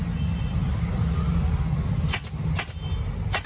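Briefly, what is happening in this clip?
Pneumatic staple gun firing staples into a motorcycle seat base, fixing the seat cover, in short quick runs of sharp clicks.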